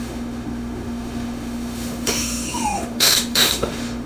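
A few short, crisp crunches about two to three and a half seconds in: a bite taken from a Hot Cheeto-crusted fried pickle. A steady low hum runs underneath.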